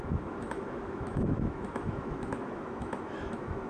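Scattered light clicks from working a laptop's pointer controls, with two low thumps, one at the start and one about one and a half seconds in.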